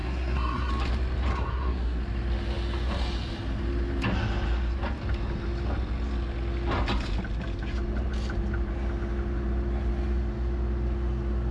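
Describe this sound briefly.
Diesel engine of a heavy log-grapple machine running steadily under load.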